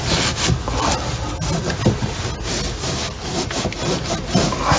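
Oily cloth rag rubbed and wiped over a steel hydraulic hose fitting, faint irregular rubbing strokes.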